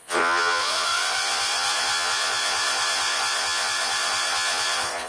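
A 16 hp Kohler engine is spun by its electric starter, with the spark plug out and a compression gauge in the plug hole, for about five seconds. The starter whines up to speed just after the start, runs with a regular beat of compression strokes, then stops. This is a wet compression test, and the gauge reads about 76 psi.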